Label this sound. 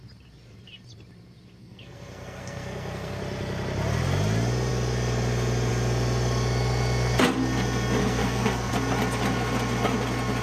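tractor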